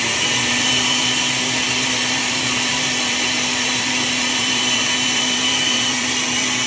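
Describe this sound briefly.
Countertop blender puréeing tomatoes, garlic, chipotle chiles and chicken broth into a sauce. A few knocks.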